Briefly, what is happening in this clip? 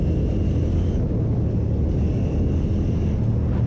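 KTM 950 Super Enduro R's 942 cc V-twin running hard on a gravel track. Its note rises again and again as the bike accelerates, with short dips between the climbs.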